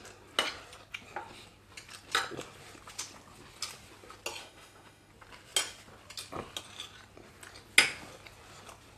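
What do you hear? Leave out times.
Metal forks clinking and scraping on plates as two people eat, in scattered sharp clicks.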